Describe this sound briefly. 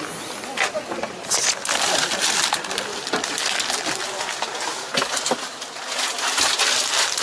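Irregular clicks, knocks and rustling of handling inside a tractor cab.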